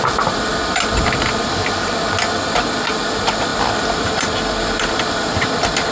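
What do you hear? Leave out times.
Irregular light clicks and taps of a metal front panel and potentiometer shafts being handled and fitted together on a vintage rack effects unit.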